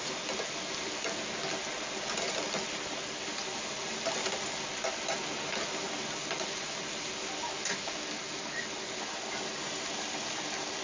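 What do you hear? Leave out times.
Chicken pakoras deep-frying in hot oil in a metal wok: a steady sizzle.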